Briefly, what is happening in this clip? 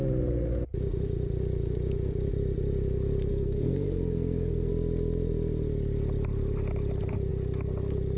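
Ski-Doo Expedition SE 900 Turbo snowmobile's turbocharged three-cylinder four-stroke engine running, its pitch wavering up and down with the throttle.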